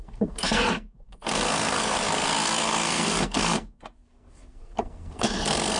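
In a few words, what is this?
cordless drill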